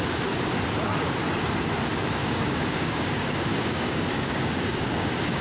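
Waterfall pouring into a rocky plunge pool: a steady rush of falling water.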